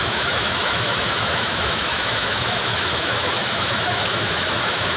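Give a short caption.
Tall waterfall pouring into its plunge pool: a steady, even rush of falling water.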